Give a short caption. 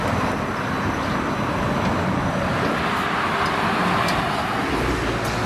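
Electric streetcar running on a city street among steady road traffic.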